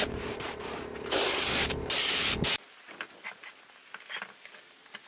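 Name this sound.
spray can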